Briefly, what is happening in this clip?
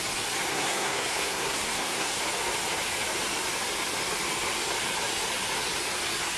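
Dry ice blaster running continuously, its nozzle giving a loud, steady hiss of compressed air driving dry ice pellets.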